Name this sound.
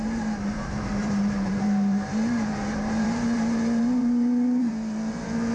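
rally car engine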